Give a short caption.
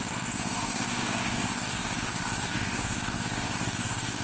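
Kamco KMB200 power tiller's single-cylinder diesel engine running steadily as the tiller works through deep paddy-field mud.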